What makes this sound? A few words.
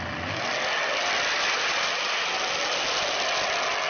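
race car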